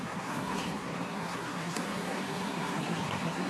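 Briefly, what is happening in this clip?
Steady outdoor background noise: an even rushing hiss over a low hum, with a few faint clicks.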